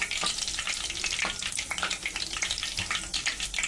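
Hot cooking oil sizzling and crackling with many quick pops as deep-fried green chillies and curry leaves are held in a wire strainer just above it.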